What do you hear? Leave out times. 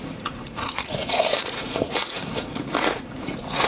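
Crispy battered deep-fried pork (soy-sauce tangsuyuk) being bitten and chewed.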